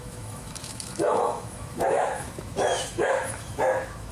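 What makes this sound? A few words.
dog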